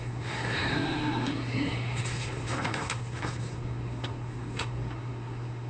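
Paper and small objects being handled on a desk: a crinkling rustle about half a second in, then a quick run of taps and clicks and a few single clicks.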